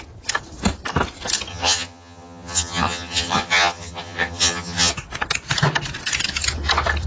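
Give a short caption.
Torque wrench and socket clicking and clinking as the small bolts of a BMW E46 VANOS cover are torqued down to 6 ft-lb: quiet, scattered, irregular metal clicks.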